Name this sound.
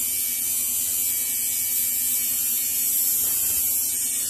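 model train motor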